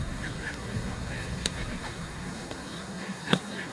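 Two sharp slaps of a small rubber roundnet ball being struck during a rally, about a second and a half apart, the second louder, over a steady low outdoor rumble and faint voices.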